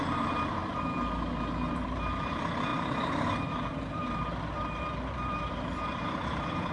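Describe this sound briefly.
Truck's reversing alarm beeping in a steady repeating pattern over the truck's engine running.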